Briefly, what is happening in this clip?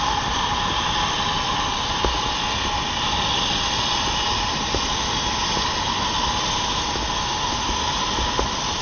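Steady underwater hiss with a constant mid-pitched hum, with no breathing or bubble bursts.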